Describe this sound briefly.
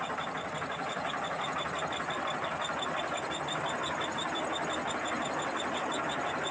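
Rice combine harvester running while it cuts standing rice.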